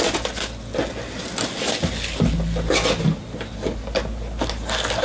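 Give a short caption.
A trading-card box and its foil card packs being opened by hand.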